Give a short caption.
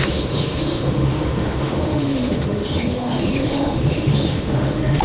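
Small birds chirping and trilling over faint steady outdoor background noise.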